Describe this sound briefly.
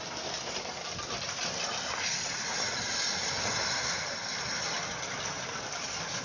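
Active landslide: soil, rubble and wrecked house debris sliding and breaking up, a continuous rumbling, rushing noise.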